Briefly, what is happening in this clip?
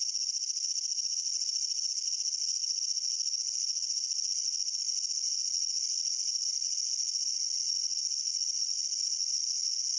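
Japanese kutsuwamushi katydid (Mecopoda niponensis) stridulating with its raised forewings: a loud, unbroken, high-pitched rasping buzz.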